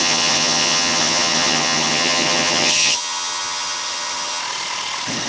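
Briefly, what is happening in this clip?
An angle grinder runs against the steel jaw of the wrench.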